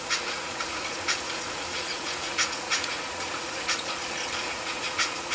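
Audio of an online BMX video playing through an Acer C7 Chromebook's built-in speakers: a steady hum with soft, irregular clicks.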